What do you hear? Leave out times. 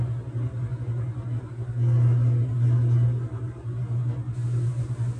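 TCL TWF75-P60 front-load inverter washing machine running.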